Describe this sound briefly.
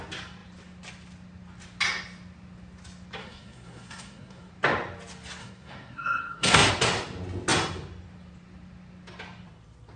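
Aluminum car ramps being handled and set down on a concrete garage floor at a lift's runways: a series of separate metallic clanks and thunks.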